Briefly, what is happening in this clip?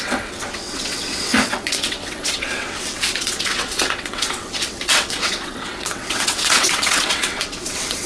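Plastic turkey bag rustling and crinkling as it is snipped open with scissors and peeled off a raw turkey, with a few sharp clicks and knocks of handling scattered through.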